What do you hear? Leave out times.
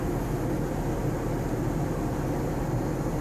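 Steady low rumble and rush of an Airbus A380's jet engines and airflow in cruise, heard inside the cabin at a window seat over the wing.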